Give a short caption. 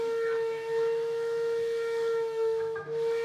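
Electric guitar feedback through the amplifier: one high note held steady and unbroken, with fainter overtones above it.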